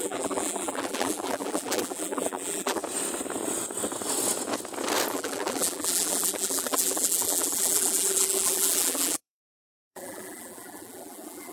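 Steady road and wind noise with engine sound from riding along a road in traffic. It cuts out abruptly for a moment shortly before the end, then resumes quieter.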